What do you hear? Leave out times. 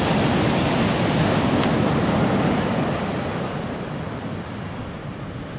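Surf breaking on a beach.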